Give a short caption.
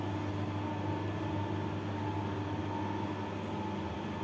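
Wood-pressed (ghani) oil mill running: its electric drive turns a wooden pestle round a steel bowl of crushed mustard seed.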